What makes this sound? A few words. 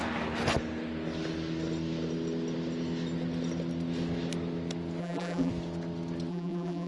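power drill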